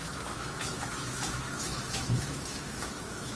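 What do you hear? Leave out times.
Water spraying steadily from a handheld bath sprayer onto a lathered dog's coat and splashing down into a grooming tub, with scattered small splashes and drips.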